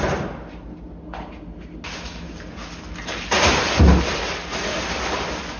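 Frozen food in plastic bags rustling as it is packed into a cardboard box, with a heavy thump about three and a half seconds in as a package drops in.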